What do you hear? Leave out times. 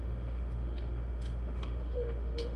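A person chewing a mouthful of hot dog close to the microphone, heard as scattered small mouth clicks over a steady low hum.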